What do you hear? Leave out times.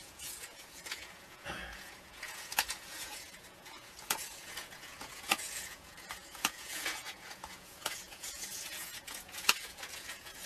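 Hands handling card stock and a roll of adhesive tape on a craft mat: scattered light clicks and taps with short paper rustles.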